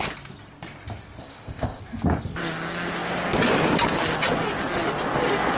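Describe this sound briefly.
Sharp knocks of a trials bike's tyres and frame landing on a metal railing and on a plastic recycling bin.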